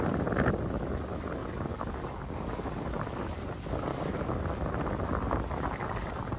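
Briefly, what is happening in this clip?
Wind buffeting the microphone of a skier moving downhill, with the hiss and scrape of skis on groomed snow; an uneven rushing noise that swells and eases, with short scrapes.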